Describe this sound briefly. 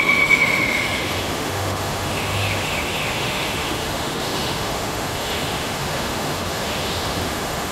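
Wild turkey calling: several short, rapid rattling series of calls spaced through.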